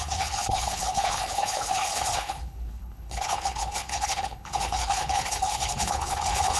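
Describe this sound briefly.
A plastic spoon stirs a wet paste of toothpaste, baking soda and warm water in a paper cup, scraping and swishing steadily in long stretches.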